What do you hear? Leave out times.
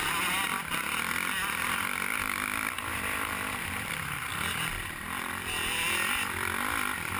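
Motocross bike engine revving up and down repeatedly as it races over a dirt track, heard from on board the bike, with wind noise.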